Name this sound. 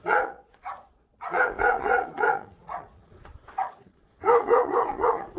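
dog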